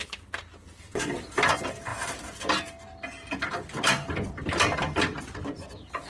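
A steel bracket clinking and knocking against the car's underbody as it is offered up by hand. The sound comes as a run of irregular clicks and light metallic rattles.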